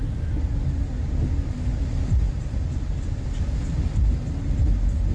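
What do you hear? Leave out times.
Vehicle moving over rough ground, heard as a steady low rumble.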